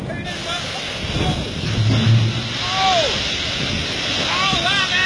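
Strong storm wind from a tornado blowing across the phone microphone, a heavy low rumble that swells about one and a half to two and a half seconds in. A man's voice lets out a few short exclamations over it.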